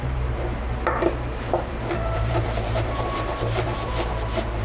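Kitchen knife rough-chopping crushed garlic cloves on a wooden cutting board: irregular knocks of the blade on the board, a few sharper ones about a second in and lighter ones after, over a steady low hum.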